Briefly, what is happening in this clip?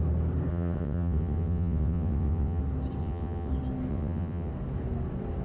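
Engine and road noise inside a moving city bus: a steady low drone whose engine note rises and falls as the bus pulls through traffic.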